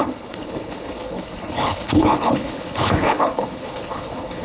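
Kitchen handling sounds at a counter: a sharp click about half a second in, then groups of knocks and scrapes of utensils, dishes and a wooden surface being handled.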